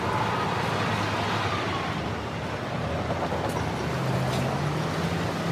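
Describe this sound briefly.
Heavy city street traffic: a steady wash of car and bus engines and tyre noise, with now and then a vehicle's engine rising in pitch as it pulls away.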